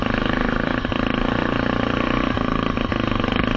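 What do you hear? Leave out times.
Several small ATV and three-wheeler engines running close by, blending into a steady drone.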